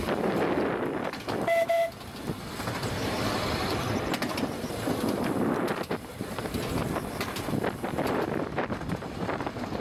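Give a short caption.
Narrow-gauge electric tram running along the track, its rumble and rattle mixed with wind buffeting the microphone.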